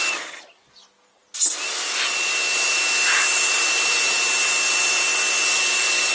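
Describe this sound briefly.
Pressure washer running with a steady high whine, its jet spraying onto a mower.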